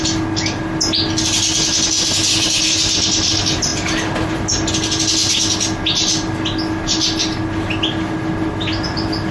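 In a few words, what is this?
goldfinch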